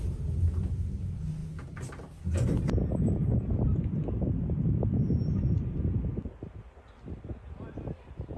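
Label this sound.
birds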